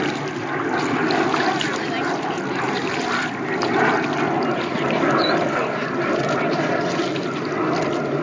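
Water splashing and lapping as bottlenose dolphins move at the surface of the pool, over a steady background of people's voices.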